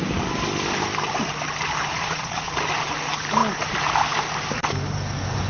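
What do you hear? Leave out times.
Outdoor rural ambience: a rooster crows a few times, short falling calls, over a steady low hum and a thin, steady high tone.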